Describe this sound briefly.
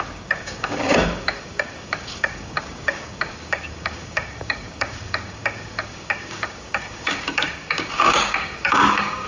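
Junghans mechanical mantel clock movement ticking with a steady tick-tock.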